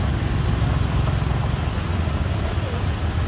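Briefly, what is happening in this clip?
Crickets deep-frying in a large wok of hot oil: a steady, loud sizzle and bubbling, with a low rumble underneath.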